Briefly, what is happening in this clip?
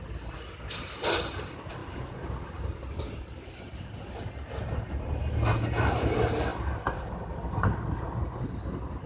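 Heavy truck's diesel engine running close by.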